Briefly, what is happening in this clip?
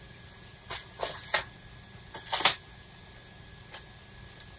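Mostly near silence: room tone with a few faint, brief rustles and taps as things are handled at a scale.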